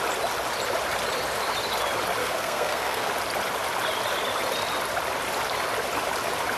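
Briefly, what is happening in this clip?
River water running: a steady, even rush of a stream flowing over stones.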